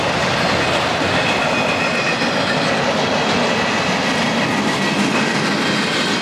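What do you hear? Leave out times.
Freight cars of a long manifest train rolling past on the rails: a steady rumble with the clatter of steel wheels on track.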